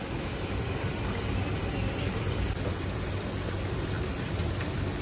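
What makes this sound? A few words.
frying oil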